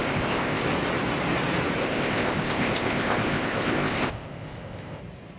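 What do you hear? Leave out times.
Steady heavy rain falling, an even hiss of drops on wet ground.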